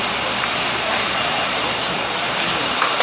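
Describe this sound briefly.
Steady rushing background noise with faint, indistinct voices talking.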